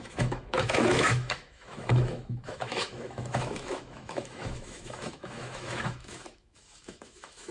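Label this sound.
packaging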